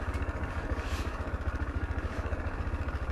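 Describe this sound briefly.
Single-cylinder 600 cc four-stroke engine of a 2017 AJP PR7 adventure motorcycle running at low speed on a dirt track, a steady low throb as the bike slows.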